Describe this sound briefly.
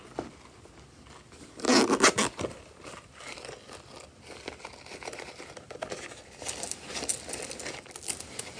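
Hands handling rubbery bear-shaped cases.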